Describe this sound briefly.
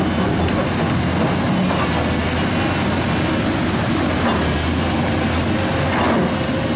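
New Holland E385 crawler excavator working in a rocky riverbed: its diesel engine and hydraulics run steadily under load.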